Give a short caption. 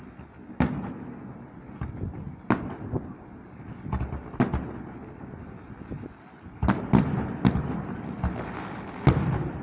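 Aerial fireworks display.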